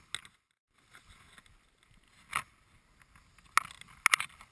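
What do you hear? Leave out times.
Snowboard sliding and scraping over snow, a rushing hiss full of crackles and scratches that comes in irregular surges as the edges bite.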